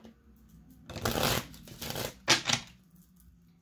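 A deck of cards being shuffled by hand: a run of shuffling about a second in, then two short, sharper bursts, the second the loudest.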